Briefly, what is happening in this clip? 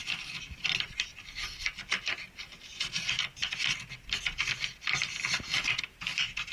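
Handmade wooden trammels of Archimedes turned by hand: the wooden sliders scrape and click along the crossed grooves of the wooden base in an irregular, continuous run of rubbing and clattering.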